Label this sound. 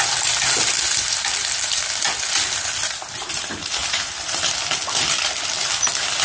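frying food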